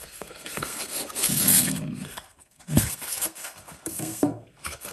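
Packaging being handled: a white packing insert rubbing and scraping against the cardboard box as it is lifted out, with a couple of soft knocks about two and a half and four seconds in.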